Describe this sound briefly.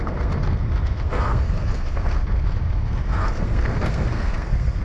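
Wind rushing over the microphone as an enduro mountain bike descends at speed, with tyres rolling over dirt and dead leaves and the bike rattling and knocking over bumps.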